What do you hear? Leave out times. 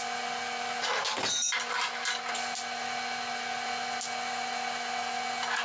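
Shop machinery running with a steady whine, broken by scattered sharp knocks and clicks.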